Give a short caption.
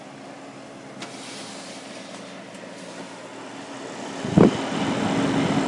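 Steady low hum of a running desktop PC's cooling fans, heard close up with camera handling noise.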